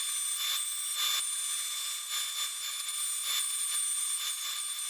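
Bandsaw running and cutting a curved blank out of thick wood stock: a thin, steady, high-pitched whine with no low end.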